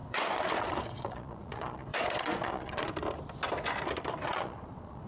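A concrete block slammed down onto a plastic toy van four times, roughly a second and a half apart. Each strike lands with a sharp crunch, followed by the crackle of the plastic body cracking and splintering.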